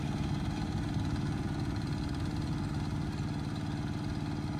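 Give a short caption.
Single-cylinder diesel engine of a two-wheel walking tractor running under load while its steel cage wheels churn through a flooded rice paddy.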